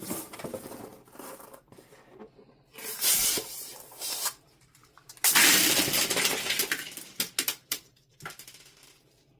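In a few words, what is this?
plastic beads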